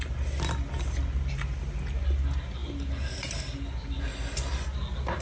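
A person eating fried fish with their fingers: chewing, with scattered short sharp clicks, over a low steady hum.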